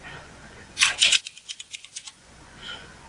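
Computer keyboard typing: a quick run of key clicks about half a second in, followed by a few fainter ones.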